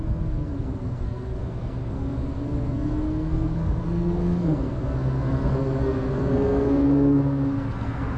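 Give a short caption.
Car driving slowly.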